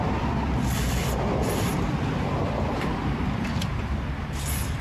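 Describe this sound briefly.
Aerosol can of WD-40 silicone dry-lube spray hissing through its straw nozzle in four short bursts, two quick pairs, as lubricant is sprayed into a stiff slide-out bed rail.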